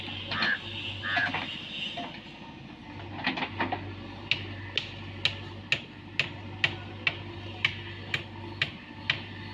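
JCB 3DX backhoe loader's diesel engine running steadily while the backhoe moves soil. From about four seconds in, a sharp metallic clink repeats about twice a second.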